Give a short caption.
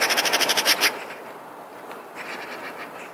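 Eurasian magpie chattering.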